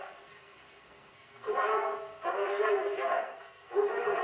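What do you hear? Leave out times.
Joseph Stalin's 1941 radio address, an old recording of a man speaking Russian slowly in short phrases.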